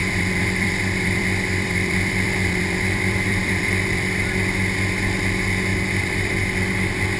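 Motorboat engine running steadily at speed, with water from the wake rushing and spraying behind the hull.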